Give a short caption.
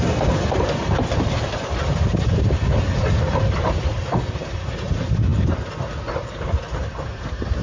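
Narrow-gauge steam locomotive passing close by at low speed.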